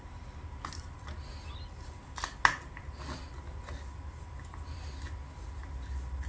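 A few faint, scattered metallic clicks as a hex key is worked into and turned in the bolt of an aftermarket bar-end mirror, the sharpest click about two and a half seconds in, over a low steady hum.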